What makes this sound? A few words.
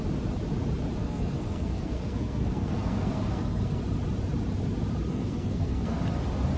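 vehicle engine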